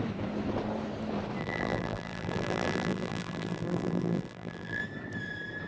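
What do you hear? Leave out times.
Rally car engines at racing revs as cars pass on a stage.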